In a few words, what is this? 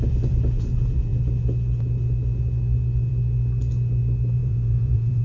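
hum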